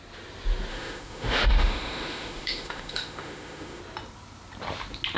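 A person handling a glass drink and breathing: a soft thump about one and a half seconds in, a few light clicks, and a breathy exhale near the end.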